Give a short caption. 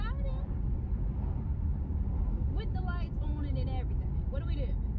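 A woman talking inside a moving car over the steady low rumble of road and wind noise in the cabin.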